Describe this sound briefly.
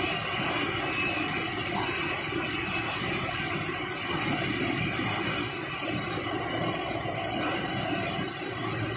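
Steady machinery noise of a running cable extrusion and insulation line: a dense mechanical hum with a few steady whining tones.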